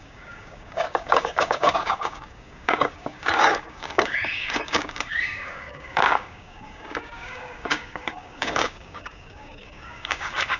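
Kitchen knife cutting up a whole raw chicken on a plastic cutting board: clusters of scrapes and taps, with one sharp chop about six seconds in.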